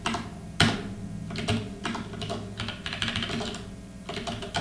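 Typing on a computer keyboard: irregular runs of keystrokes, with one sharper key strike about half a second in.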